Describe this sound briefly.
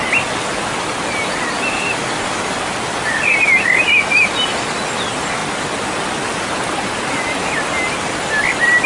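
Steady hiss of a pot of seafood boiling hard over an open fire.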